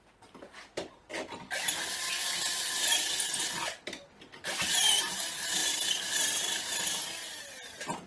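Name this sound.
cordless drill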